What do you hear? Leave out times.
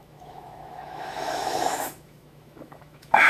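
A man drinking the leftover milk straight from a cereal bowl: a few soft clicks.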